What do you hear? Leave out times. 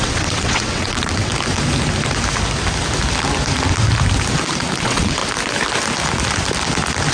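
Heavy rain falling and splashing on hard surfaces, a steady hiss full of small drop clicks.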